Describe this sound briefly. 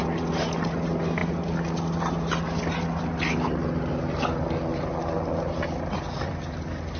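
French bulldog adults and puppies scuffling together, with short dog sounds and scattered small clicks, over a steady low hum.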